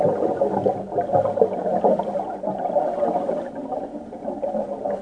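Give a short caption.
Gas bubbling out of a diver's suit hood, heard underwater.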